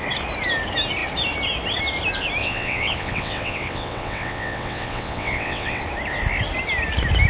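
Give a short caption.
Many small birds singing and calling at once: short, overlapping chirps and quick up-and-down whistles, over a steady low background rumble.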